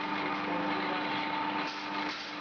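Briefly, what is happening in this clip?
Steel-strip straightening and cut-to-length machine with a pneumatic press running: a steady machine hum with held tones.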